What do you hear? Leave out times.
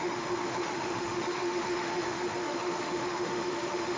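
Section roll forming mill with a flying shear running.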